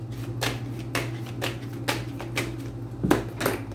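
A deck of tarot cards being shuffled by hand, the cards snapping together in short sharp clicks about twice a second.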